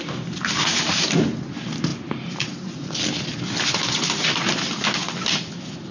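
Paper instruction sheets rustling and crinkling as they are picked up and leafed through, in irregular bursts with a few sharp ticks, the loudest a little before the end.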